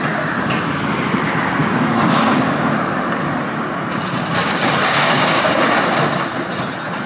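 A car driving past on the street, swelling twice and fading, over a steady wash of wind on the microphone.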